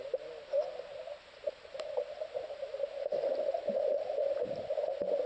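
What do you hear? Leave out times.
Underwater sound of a swimming pool heard through a submerged camera.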